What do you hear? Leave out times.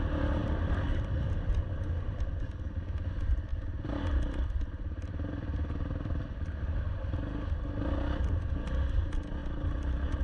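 Off-road dirt bike engine running through a harescramble course, with scattered knocks and clatter throughout.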